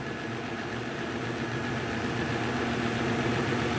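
HO-scale Athearn GP39-2 model locomotive straining against a pull meter with its DCC sound muted: its quiet motor running under load while the wheels grind on the rail, growing slowly louder.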